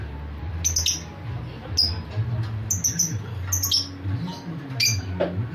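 Lovebird calling in short, sharp, high-pitched chirps, several in quick pairs, about one burst a second, over a low steady hum.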